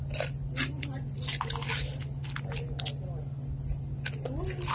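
Someone biting and chewing a crunchy hot chip close to the microphone: irregular crisp crunches, several a second, over a steady low hum.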